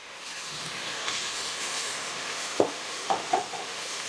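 Sliced onions and herbs sizzling in hot ghee and groundnut oil in a metal pot. The hiss swells in the first half second, and a metal spatula scrapes and knocks against the pot a few times in the second half.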